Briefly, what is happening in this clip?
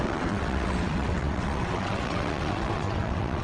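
Busy city street: a steady rumble of road traffic, with passers-by talking.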